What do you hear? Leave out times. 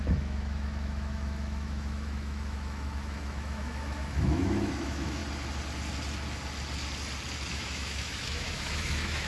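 Alfa Romeo Stelvio Quadrifoglio's 2.9-litre twin-turbo V6 idling with a steady low hum.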